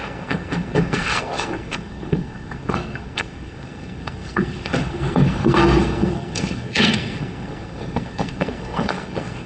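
Scattered light knocks, taps and rubbing as hand tools are handled against a wooden canoe hull, with two louder knocks about five and a half and six and a half seconds in.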